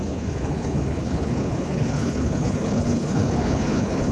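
Diesel-electric locomotive engine running with a steady rumble.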